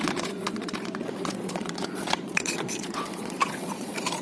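A young dog crunching and chewing biscuits: irregular sharp crunches, several a second.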